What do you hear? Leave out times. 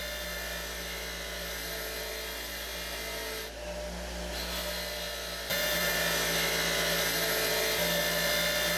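Bench grinder motor running with a steady hum while steel wrench parts are held against its spinning wheel, giving a scrubbing, rubbing noise.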